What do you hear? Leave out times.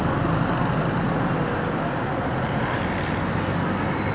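Riding in town traffic on a Suzuki Smash motorcycle: its small engine runs under way with road and wind noise, and other vehicles are close around.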